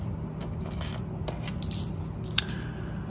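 Screwdriver turning a screw out of a PowerBook 3400c's plastic bottom case: faint, scattered small clicks and ticks, with one sharper click about two and a half seconds in.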